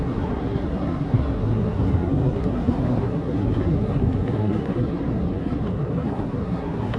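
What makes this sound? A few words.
surf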